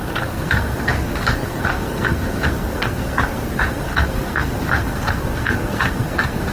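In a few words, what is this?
toy gears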